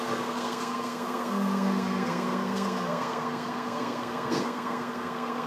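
Steady electrical hum with two held tones. About one and a half seconds in, a person hums a low, slightly falling 'hmm' for over a second.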